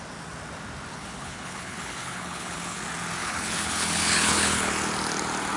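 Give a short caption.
Road traffic: a motor vehicle passes.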